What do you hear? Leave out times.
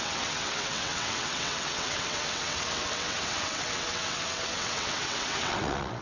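Supercharged GM 3800 Series III V6 on an engine dyno, exhaling through open headers.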